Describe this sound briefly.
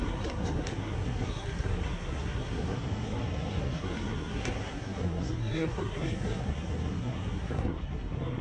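Steady low rumble of idling diesel trucks with wind buffeting the microphone, broken by a few short knocks and clicks.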